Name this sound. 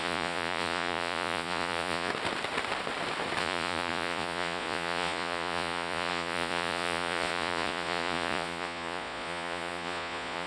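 snapping shrimp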